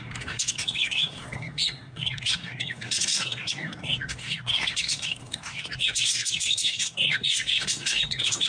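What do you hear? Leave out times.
Birds chirping and squawking in repeated quick bursts, over a steady low hum.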